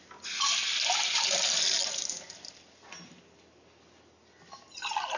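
A kitchen tap runs into a stainless steel sink as a steel tumbler is rinsed, an even splashing hiss that lasts about two seconds and then stops. Water sounds start again near the end.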